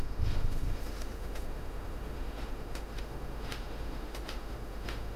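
Someone biting into and chewing a breaded, fried plant-based nugget: short, scattered crunches over a steady low rumble.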